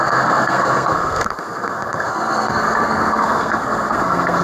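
Steady hum of a car heard from inside the cabin, with a few sharp clicks about a second and a half and two seconds in.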